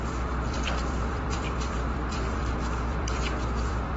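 Pages of a small paperback guidebook being leafed through by hand: faint, scattered paper rustles and flicks over a steady low hum.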